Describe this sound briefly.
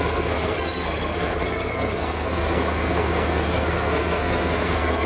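Freight train of hopper wagons rolling past, wheels clattering on the rails with brief high-pitched wheel squeals now and then over a steady low drone.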